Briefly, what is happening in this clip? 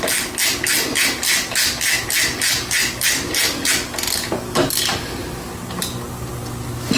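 Hand screwdriver driving a Phillips screw up into a plastic bracket.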